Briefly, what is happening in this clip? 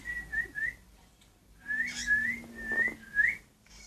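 Two quick runs of short, rising whistle-like chirps, about six in each.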